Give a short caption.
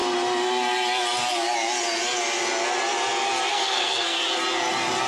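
Three-cylinder 30 hp racing outboard motors running flat out, a loud, steady drone whose pitch sweeps briefly several times as boats pass or change throttle.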